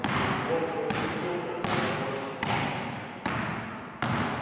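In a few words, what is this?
basketball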